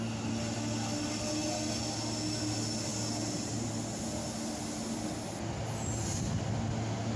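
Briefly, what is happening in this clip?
SEPTA Silverliner IV electric multiple-unit train approaching along the platform and passing close by. Its steady electric hum and wheel noise grow louder as it nears.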